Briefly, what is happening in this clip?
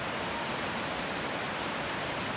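Whitewater rapids rushing: a loud, steady, unchanging hiss of fast water.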